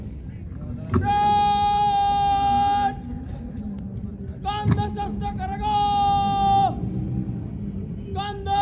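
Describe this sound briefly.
Shouted drill words of command on a parade ground: three long, drawn-out calls held at one high, steady pitch.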